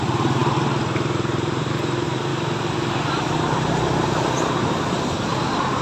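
A motor vehicle's engine running steadily with an even, low hum.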